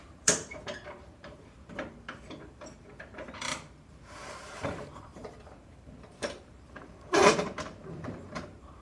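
Metal clanks, knocks and clicks as parts and fittings of a Shopsmith Mark V are handled and locked down while the machine is set up as a horizontal boring machine, with a short scrape around four seconds in. The loudest clank comes about seven seconds in.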